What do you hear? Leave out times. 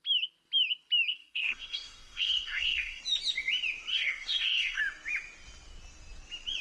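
Kon Ka Kinh laughingthrush (chestnut-eared laughingthrush) calling: a run of short, varied whistled chirps and quick up-and-down phrases with brief pauses.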